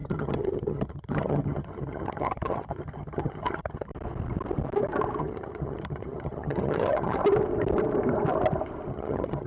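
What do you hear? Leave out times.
Sea waves breaking and surging, heard underwater.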